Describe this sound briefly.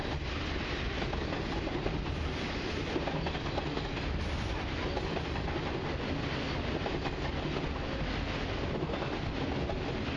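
Freight train's boxcars and autorack cars rolling past at steady speed: a continuous rumble of steel wheels on rail with occasional clacks over rail joints.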